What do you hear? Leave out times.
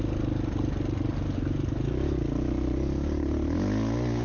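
Suzuki LT-Z400 quad's big-bore single-cylinder four-stroke engine under way, its pitch rising and falling again and again as the rider accelerates and backs off.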